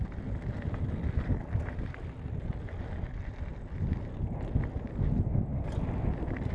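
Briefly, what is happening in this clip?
Trek Marlin 6 hardtail mountain bike riding fast down a gravel trail: a continuous rough rumble of tyres on loose gravel, with the bike rattling over the bumps.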